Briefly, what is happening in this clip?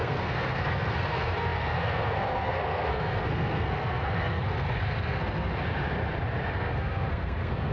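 Twin turbofan engines of a Boeing 777 airliner spooling up for takeoff.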